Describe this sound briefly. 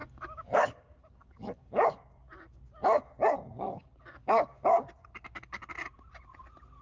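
Dog barking.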